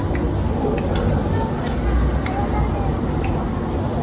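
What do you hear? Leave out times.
Someone eating gelato: scattered light clicks and taps.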